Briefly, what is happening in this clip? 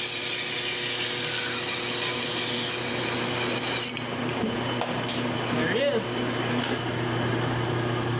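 Metal lathe running under power feed while a trepanning tool cuts into a mild steel plate, a steady high whine from the spindle and cut.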